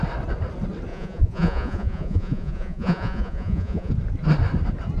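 Wind rumbling and buffeting on a GoPro's microphone as its wearer runs, with a hiss that comes back about every second and a half.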